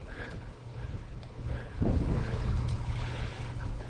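Wind rumbling on the microphone and tyres rolling on a concrete sidewalk as a 700c single-speed bicycle is ridden along, getting louder about two seconds in.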